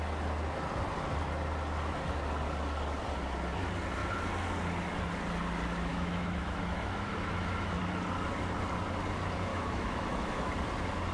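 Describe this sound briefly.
Outboard motor running steadily as the boat trolls, a constant low hum over the rushing wash of the wake.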